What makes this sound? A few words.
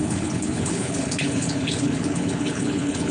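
toilet flush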